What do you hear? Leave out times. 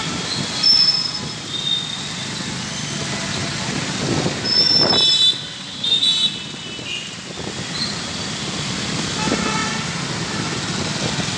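Road traffic on a flooded street: motorcycle and car engines.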